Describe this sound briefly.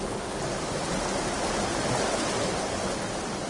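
River water rushing over rapids.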